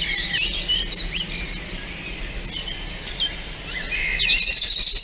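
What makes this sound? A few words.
bird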